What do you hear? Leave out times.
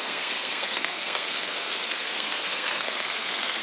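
Steady rain falling, an even, unbroken hiss of drops with no single sounds standing out.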